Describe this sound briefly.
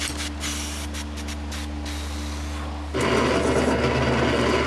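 A hand handling things on a desk: a few light taps and rustles.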